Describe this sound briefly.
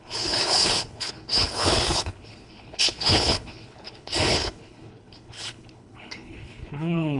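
A person blowing on a chopstick-load of hot instant ramen noodles to cool them.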